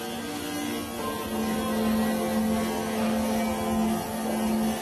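Electric pet clippers running with a steady hum, the tone shifting lower and growing louder about one and a half seconds in.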